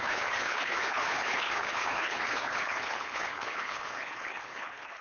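Audience applauding: dense, steady clapping that tapers off a little near the end.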